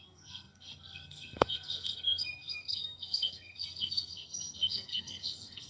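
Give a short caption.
Clarín, a solitaire, singing.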